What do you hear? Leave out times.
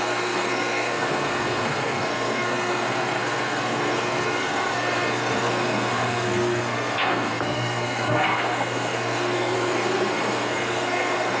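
Selco baler's hydraulic power unit running steadily while the ram travels in and out of the baling chamber.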